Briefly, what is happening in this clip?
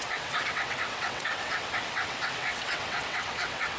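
A small terrier panting hard and fast.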